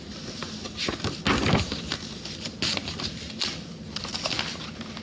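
Pages of a large picture book being turned and handled: faint paper rustles with a few light taps and clicks.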